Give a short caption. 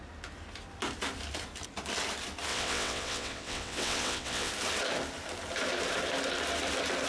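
Small white pot-bottom stones poured from a plastic bag into a plastic planter box, clattering against the plastic and each other while the bag crinkles.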